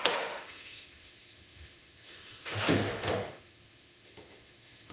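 A wooden strip scraping as it is pushed into a tight fit in an aluminium conservatory frame: a short rubbing scrape at the start, a louder one about three seconds in, and a light click near the end.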